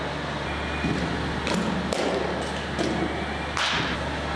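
Several sharp knocks of bats hitting balls in indoor batting cages, over a steady low hum.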